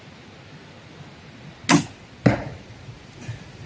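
A Doom Armageddon crossbow firing a 20-inch bolt: a sharp crack about two seconds in, then a second sharp knock about half a second later as the bolt strikes the target 33 metres away.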